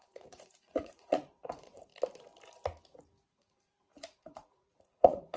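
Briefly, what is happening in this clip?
Spatula scraping thick broccoli purée out of a plastic food-processor bowl: a run of knocks and scrapes against the plastic with soft wet plops.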